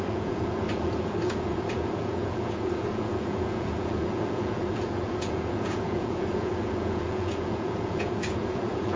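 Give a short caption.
Hoover Link X Care HLX C10DRGR condenser tumble dryer running mid-cycle on its Lingerie programme: a steady hum of the drum and fan, with irregular light clicks scattered through it.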